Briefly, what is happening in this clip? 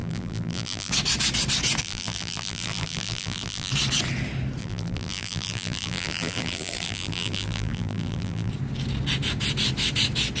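A nail file rubbed back and forth over a crumpled aluminium-foil ball, smoothing its surface.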